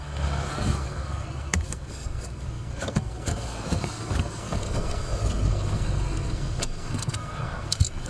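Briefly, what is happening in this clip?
Screwdriver working the screws of a plastic under-dash trim panel: scattered small clicks and scrapes of metal on plastic, over a steady low rumble.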